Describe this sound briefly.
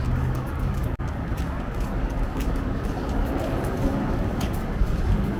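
Steady city-street ambience: a low rumble of traffic.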